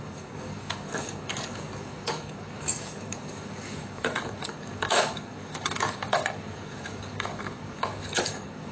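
Scattered small plastic clicks and taps from a toy RC car's handheld remote being handled and its battery compartment opened, the sharpest click about five seconds in.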